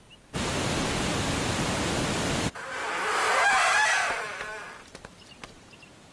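A steady rushing noise that starts suddenly and cuts off abruptly after about two seconds, followed by a second rushing sound that swells and fades away.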